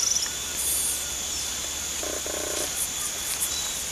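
Tropical forest ambience: a steady high-pitched insect drone, with a short, low, pulsed frog croak a little past two seconds in and faint high chirps near the start.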